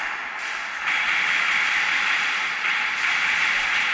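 Steady, loud hiss with no clear pitch, stepping up louder about a second in.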